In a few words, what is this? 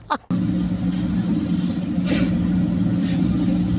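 laughter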